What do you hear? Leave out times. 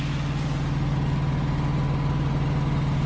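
Diesel engine idling steadily.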